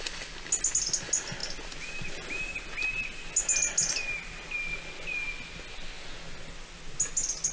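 Small birds calling in the hedgerow: three short bursts of very high, quick chirps and, in between, a run of about eight evenly spaced whistled notes.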